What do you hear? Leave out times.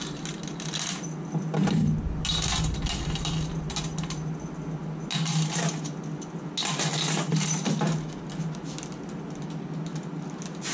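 Metal hand tools (wrenches and sockets) clinking and rattling in a toolbox drawer as a hand rummages through them, in irregular clusters of clicks with short pauses between.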